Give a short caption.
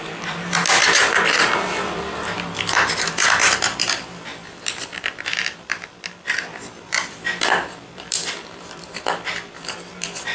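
Snap-on back cover of a Lava Spark i7 keypad phone being pried off with a fingernail along the seam: a string of sharp clicks and short scraping bursts.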